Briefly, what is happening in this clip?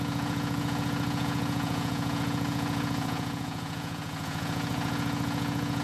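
Engine of a welding generator set running steadily.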